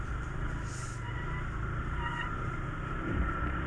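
Scooter engine running steadily on the move, a low rumble under road and wind noise, with a thin steady whine above it.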